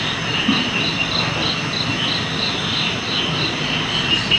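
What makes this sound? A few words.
cricket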